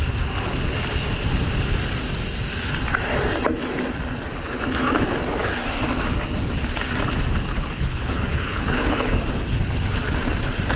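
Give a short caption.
Mountain bike riding a rough trail, heard through an action camera: wind noise on the microphone over a steady rumble of tyres and rattling of the bike.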